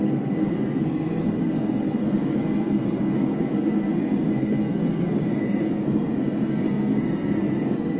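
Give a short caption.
Steady jet engine drone heard inside the upper-deck cabin of a Boeing 747-400 powered by four General Electric CF6-80C2B1F turbofans. It holds an even level throughout, with a thin steady high tone over it.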